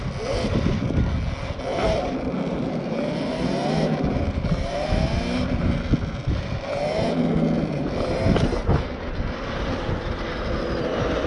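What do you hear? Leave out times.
Wind buffeting the microphone while riding an Apollo RFN electric dirt bike, with the motor's whine gliding up and down with the throttle.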